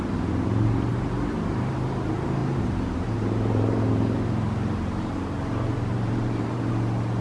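Low engine drone of a motor vehicle, its pitch stepping up and down a few times, over a faint steady hiss.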